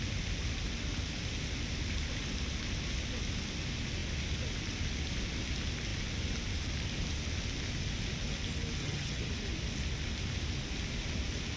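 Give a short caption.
Steady outdoor ambience: an even hiss with a low rumble underneath and two faint, steady high tones, with no distinct events.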